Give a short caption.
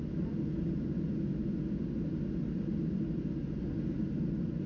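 Steady low cabin drone inside a Boeing 737-700 from a window seat over the wing. Its CFM56-7B engines are idling as the aircraft holds before takeoff.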